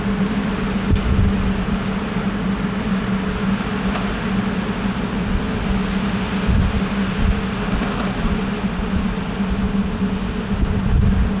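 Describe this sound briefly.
Steady low mechanical hum, like a fan or motor running.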